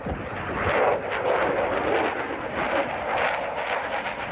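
Dassault Rafale's twin Snecma M88 jet engines passing overhead, a loud roar that swells about half a second in, shot through with a rapid ragged crackle.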